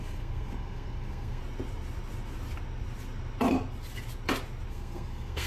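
Hands pressing and shaping pie dough on a floured wooden board, with two sharp taps about a second apart midway. Near the end a plastic bench scraper starts scraping flour across the board.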